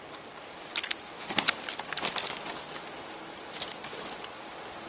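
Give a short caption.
Red squirrel cracking and chewing seeds and nuts close by, heard as bursts of small crunching clicks. Small birds give short, high, thin call notes now and then.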